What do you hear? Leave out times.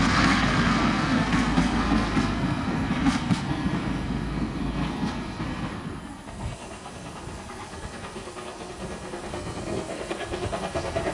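A heritage diesel multiple unit passes by on the line: its engines run and its wheels click rapidly over the rail joints.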